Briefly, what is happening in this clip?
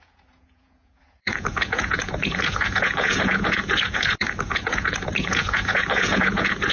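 Kitten lapping milk from a metal bowl.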